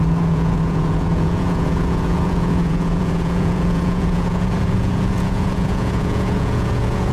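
1968 Dodge Charger R/T's 440 V8 running at a steady engine speed, a constant drone with road rumble, heard from inside the cabin.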